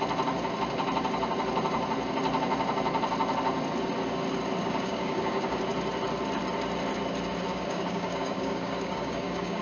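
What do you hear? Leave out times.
Drill press running steadily, spinning a cut-off bolt in its chuck while a small triangle file is held against it, filing a V-groove into the bolt.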